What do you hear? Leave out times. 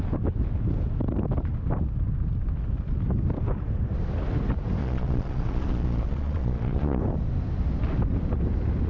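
Wind rushing over the microphone of a mountain bike at speed on a downhill run, with repeated knocks and rattles from the bike over rough ground.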